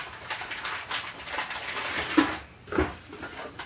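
Irregular light clicks, taps and rustles of small parts being handled, about half a dozen short sounds, the loudest about two and a half seconds in.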